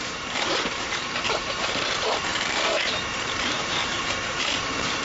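A quiet pause between sung phrases at a studio vocal microphone: faint steady hiss, a few soft clicks, and a couple of brief faint vocal sounds.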